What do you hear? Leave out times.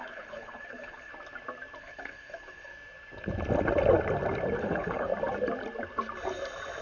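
Scuba regulator breathing heard underwater: a quieter stretch.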